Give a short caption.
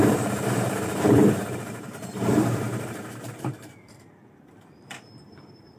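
Electric-motor-driven sewing machine running fast and stitching in three surges.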